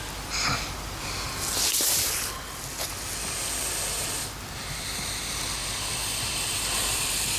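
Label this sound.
cricket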